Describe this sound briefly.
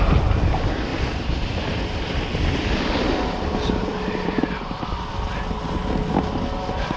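Wind buffeting the camera microphone while riding a snowboard downhill, with the board scraping over groomed snow; a steady rumbling rush that swells in gusts.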